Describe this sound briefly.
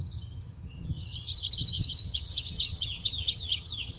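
Tree pipit singing.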